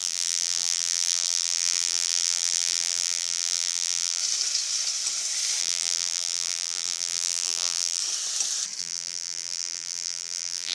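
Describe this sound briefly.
Chopped onion, green chilli, garlic, ginger and tomato sizzling in hot oil in a steel kadai, stirred and scraped with a steel spatula.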